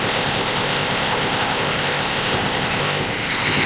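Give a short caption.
Band sawmill running, its blade cutting lengthwise through a wangkal (Albizia procera) log.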